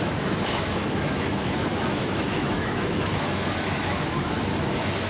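Steady mechanical din of industrial overlock and sewing machines running together on a garment factory floor.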